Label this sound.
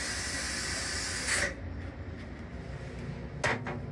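toilet flush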